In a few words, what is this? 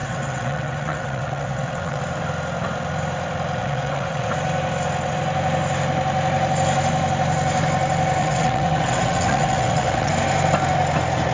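tractor engine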